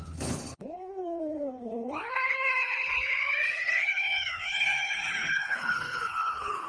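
A grey domestic cat yowling: one long, drawn-out caterwaul that dips in pitch, rises and holds with a slight waver, then slowly falls away near the end.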